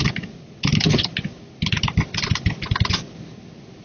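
Typing on a computer keyboard in three runs of quick keystrokes with short pauses between, the last run the longest.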